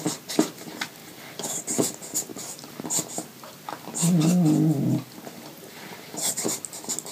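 Border Collie making low, wavering whining-groaning noises while mouthing her toy: a short one at the start and a longer one of about a second midway. Short clicks and scuffs of chewing come in between.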